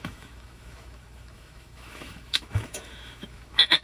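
A few faint clicks and a soft knock from small items being handled, over a low steady hum. A louder throat or voice sound starts just before the end.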